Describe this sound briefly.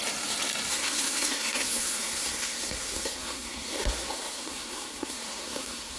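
Ribs sizzling on a wire grill over a crackling wood campfire.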